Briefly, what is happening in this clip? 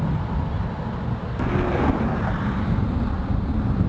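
Steady rushing noise of floodwater, with wind buffeting the microphone.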